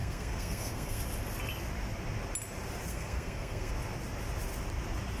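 Steady low machinery drone, with two sharp metallic clinks of a steel lapping tool against the fuel valve body, one about two and a half seconds in and one near the end.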